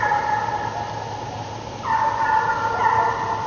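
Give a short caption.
A pack of hunting hounds baying: several long, drawn-out howls at different pitches overlapping.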